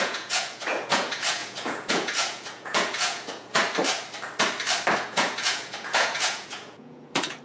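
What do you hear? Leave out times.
A Total Air X-Stream Rotator X-8 revolver spring blaster, orange plastic, being primed and fired again and again.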